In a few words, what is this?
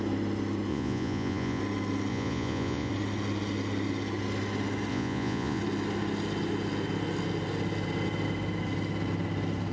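motor grader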